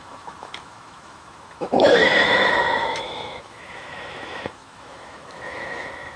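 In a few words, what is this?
breath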